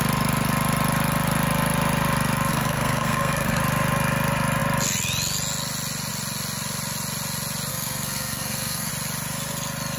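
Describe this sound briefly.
Honda GX120 single-cylinder four-stroke engine on a small generator running steadily, now running okay after a carburettor clean.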